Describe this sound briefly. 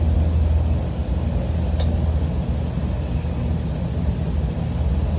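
Insects trilling steadily in a high, even pulse over a low steady hum.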